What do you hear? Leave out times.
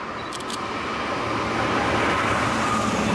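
Class 159 diesel multiple unit passing at speed.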